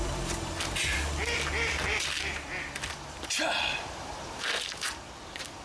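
Ducks quacking: a run of short calls, then two louder calls about a second apart near the middle.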